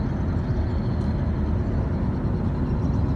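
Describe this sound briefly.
Outdoor ambience: a steady low rumble that slowly grows louder, with faint, high bird chirps now and then.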